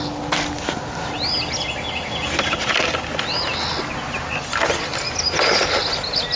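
Scrapes and knocks from a small shovel digging into a compost pile and from plastic nursery pots being handled, about four sharp ones. A bird in the background repeats a short high chirping phrase.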